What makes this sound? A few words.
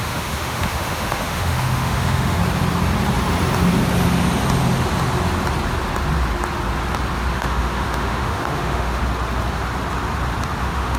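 traffic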